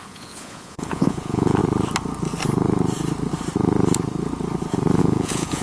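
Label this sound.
cat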